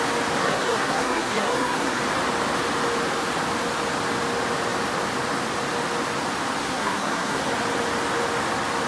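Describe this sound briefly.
Car wash tunnel equipment running: a steady, loud rush from the spinning cloth brushes and sprays over a constant machine hum.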